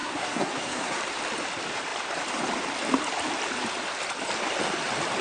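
Shallow lake water splashing and sloshing continuously as horses wade through it, with one sharper splash about three seconds in.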